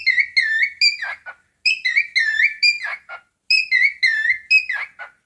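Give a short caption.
Male cockatiel whistling the same short tune over and over.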